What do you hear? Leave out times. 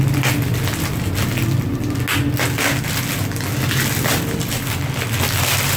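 Clear plastic wrap on a cardboard parcel crinkling and rustling as it is cut with scissors and pulled back by hand, in irregular crackles.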